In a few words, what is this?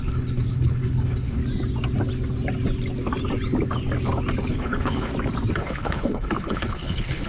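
trolling motor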